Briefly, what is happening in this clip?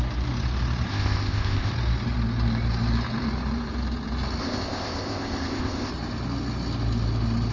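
Diesel engine of a small tipper truck running steadily at low revs.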